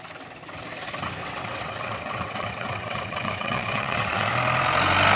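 A Tata Sumo SUV driving up and passing close by, its engine and tyres growing steadily louder to a peak near the end.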